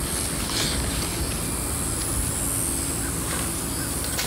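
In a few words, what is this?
ambience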